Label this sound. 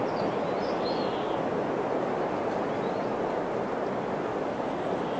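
bird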